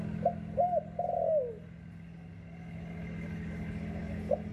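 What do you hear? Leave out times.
A spotted dove cooing.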